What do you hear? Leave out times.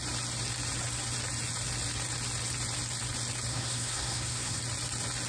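Yellow squash and onions frying in oil in a cast iron skillet: a steady sizzle.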